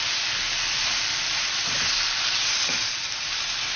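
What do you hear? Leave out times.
Sliced bottle gourd (upo) with onion, garlic and tomato sizzling steadily in hot oil as it is sautéed and stirred with a wooden spatula in a metal pan, with a few light knocks of the spatula against the pan.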